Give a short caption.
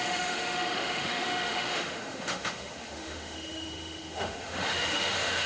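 A machine running steadily with a high whine over a noisy whir.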